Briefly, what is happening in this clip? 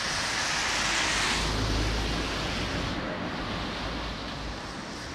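A vehicle passing on a wet road.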